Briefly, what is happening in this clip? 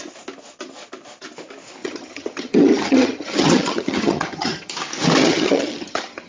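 A spray bottle of cleaner spritzed onto a shelf and a microfibre cloth wiping it: light clicking and rubbing.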